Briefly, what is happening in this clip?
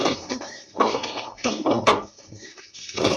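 Metal spatula scraping and pushing around the bottom of a kadai in hot oil, about seven strokes with short pauses, loosening fried fish bits stuck to the pan.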